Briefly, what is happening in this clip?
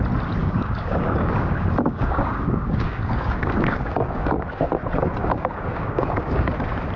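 Water splashing and sloshing around a kayak on the sea in the rain, with irregular small splashes and wind buffeting the microphone.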